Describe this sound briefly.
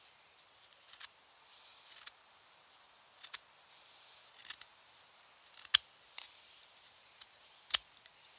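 Condor Bushlore knife's 1075 high-carbon-steel blade shaving thin curls down a wooden stick to make a feather stick.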